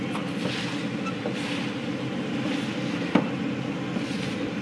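Backhoe loader's diesel engine running steadily, with bursts of scraping and one sharp knock a little over three seconds in as old roofing is torn off the building.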